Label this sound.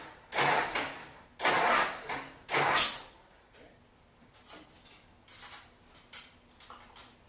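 engine starter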